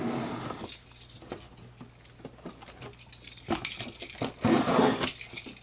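A knife blade slicing through packing tape along a cardboard box seam, a scratchy rasp in the first second. After that come scattered small clicks and a few rustling scrapes of the cardboard box being handled.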